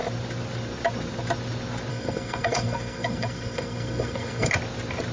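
Small screwdriver tightening tiny screws into the metal back plate of an external hard drive enclosure: scattered faint clicks and ticks, the sharpest about two and a half seconds in and a close pair about four and a half seconds in.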